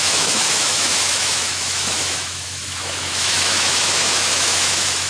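Small waves breaking and washing up on a sandy beach. The surf swells twice, about half a second in and again in the latter half.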